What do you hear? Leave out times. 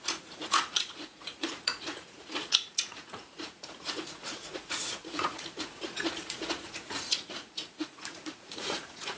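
Eating sounds at a table: utensils clicking and scraping against dishes in a dense, irregular run of small clicks, along with chewing.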